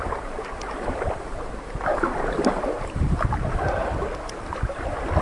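River water splashing and lapping irregularly against the side of a small boat moving downstream, close to the microphone, with a low wind rumble on the microphone.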